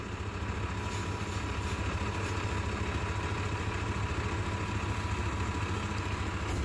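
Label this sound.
fire truck engine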